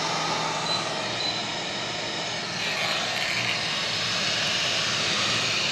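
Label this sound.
hot air gun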